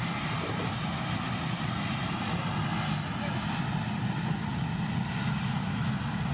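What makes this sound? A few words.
jet engine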